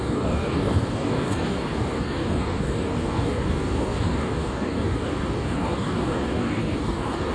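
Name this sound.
boat engine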